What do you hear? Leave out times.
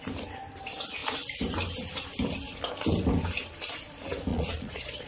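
A steel ladle stirring melted sugar and ghee in a metal wok.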